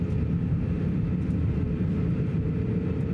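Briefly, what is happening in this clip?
Cabin noise of an Airbus A350-900 taxiing, heard from a window seat over the wing: a steady low rumble from the Rolls-Royce Trent XWB engines at taxi power, with a steady mid-pitched hum running through it.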